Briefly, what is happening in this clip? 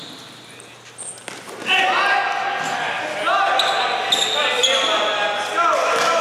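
Basketball game on a hardwood gym floor.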